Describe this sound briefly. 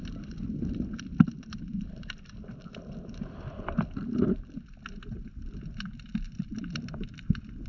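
Underwater audio from a diver's camera: muffled low rumbling and sloshing of water moving around the camera housing, under a faint steady high whine.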